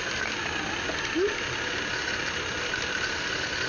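Cordless drill motor running steadily, turning an aluminium filament spool as 3D-printer filament winds onto it, with a short rising squeak a little under one and a half seconds in.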